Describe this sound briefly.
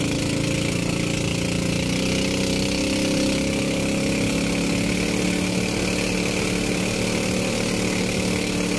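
Outrigger boat's engine running steadily at cruising speed, with a steady hiss of spray and rushing water over it.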